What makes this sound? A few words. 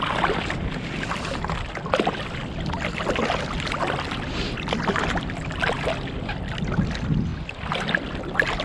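water splashing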